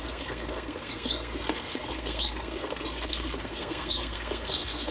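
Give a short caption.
Finches chirping and twittering at a feeder, with repeated short calls, rapid small clicks and wing flutters, over a steady low hum.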